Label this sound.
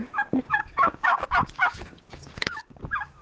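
poultry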